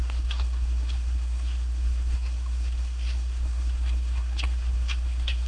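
A person chewing a mouthful of fried chicken burger with lettuce close to the microphone: scattered soft crunches and wet mouth clicks over a steady low hum.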